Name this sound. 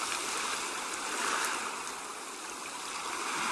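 waves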